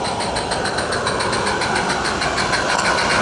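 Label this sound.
steam locomotive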